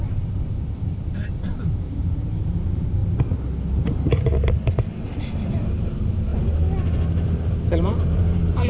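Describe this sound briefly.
Engine and road noise inside a passenger van driving along a road: a steady low rumble with the engine note rising and falling as it changes speed.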